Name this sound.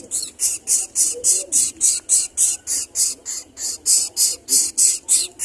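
bird chick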